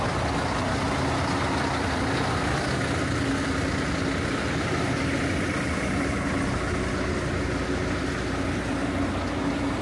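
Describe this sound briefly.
Motor vehicle engine running steadily: a constant drone with an even hum and no change in pace.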